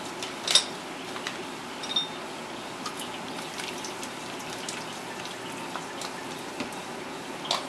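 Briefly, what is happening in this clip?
Wet glass staining jars clinking and knocking as they are handled and set down, with a few drips of water. It comes as a handful of sharp clicks.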